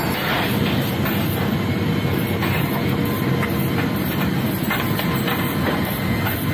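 Steady loud rumble and hiss of aircraft noise inside a C-17 Globemaster III cargo hold, with scattered metallic clicks and clinks of tie-down chains being handled.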